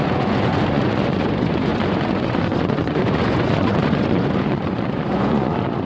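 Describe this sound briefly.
A 1966 Corvette race car's V8 engine at racing speed, heard from the cockpit.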